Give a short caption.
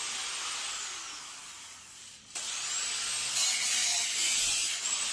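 Angle grinder working car-body sheet steel in several long runs.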